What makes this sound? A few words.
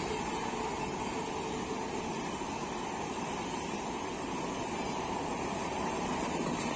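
passenger train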